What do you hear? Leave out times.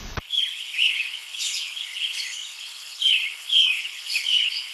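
Outdoor birdsong: a dense run of short, high chirps from several birds.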